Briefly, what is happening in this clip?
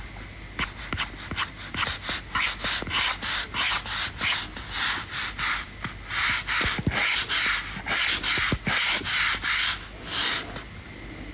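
Stylus tip scratching and tapping on an iPad Pro's glass screen in many quick, short sketching strokes.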